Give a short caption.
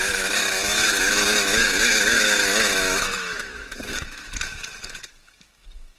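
Enduro dirt bike engine revving hard on a steep muddy climb, its pitch wavering up and down as the rear wheel loses and finds grip.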